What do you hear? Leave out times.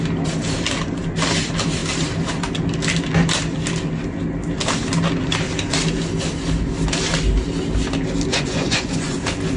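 Hands rubbing oily spice paste into whole sea bass on a paper-lined baking tray.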